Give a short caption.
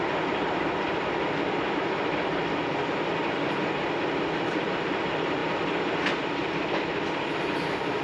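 Semi truck's diesel engine idling steadily.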